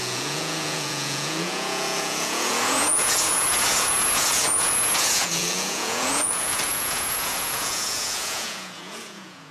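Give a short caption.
Three car sounds in a row. First a drift car does a burnout, its engine held at high revs while the tyres squeal. After a brief drop, a Nissan 350Z's V6 revs and pulls in several rising and falling sweeps. In the last part, a car's engine pulls hard at full throttle, heard from inside the cabin, its pitch climbing steadily with speed.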